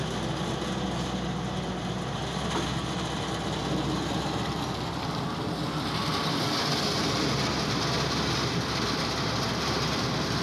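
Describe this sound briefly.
Tata Hitachi crawler excavator's diesel engine running steadily under load while it digs and swings its boom.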